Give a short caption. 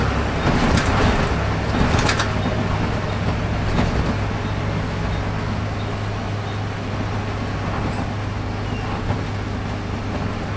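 Volvo B7RLE bus heard from inside the saloon on the move: steady engine hum and road noise.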